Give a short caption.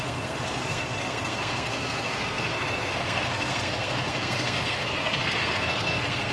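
OO gauge model train running on the layout track: a steady high motor whine over the rumble and clicking of the wheels on the rails.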